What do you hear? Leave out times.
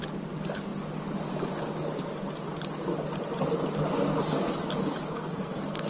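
Steady wind and sea noise on the microphone, with small scattered metallic clicks of fishing pliers working a lure's split ring and broken treble hook free.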